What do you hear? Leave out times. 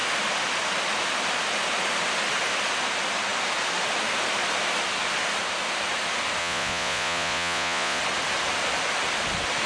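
Storm floodwater rushing in a steady, loud torrent over paving and down steps.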